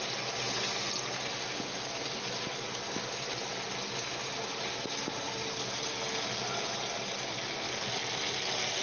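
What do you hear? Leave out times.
Nile perch fillets frying in hot oil.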